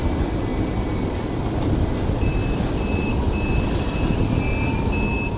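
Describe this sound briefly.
Steady street rumble of a Hong Kong double-decker electric tram running toward the listener on its street track.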